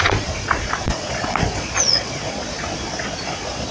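A single sharp click about a second in, then a faint, short, high bird call note falling in pitch about two seconds in, with a few faint ticks over quiet open-air background.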